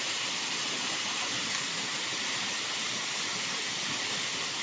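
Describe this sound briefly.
Pot of noodle soup at a rolling boil on a portable gas stove: a steady hiss of bubbling broth and steam.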